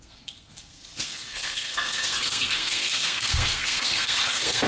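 A quail egg hits hot butter in a nonstick frying pan and starts to sizzle and crackle about a second in, growing louder as it fries.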